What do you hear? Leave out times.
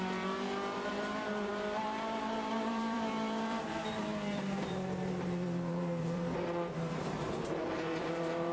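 Alfa Romeo race car's engine running hard at racing speed, its pitch climbing through the revs and dropping sharply a few times, at gear changes or braking.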